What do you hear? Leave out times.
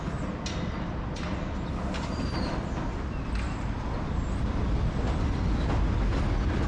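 R62A subway train running past on the elevated track: a steady rumble with wheels clicking over the rail joints.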